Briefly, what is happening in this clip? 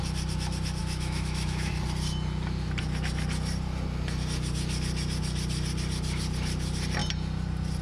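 Hand wire brush scrubbing rust and brake dust off a truck's bare front wheel hub and steering knuckle: a continuous scratchy rubbing, over a steady low machine hum.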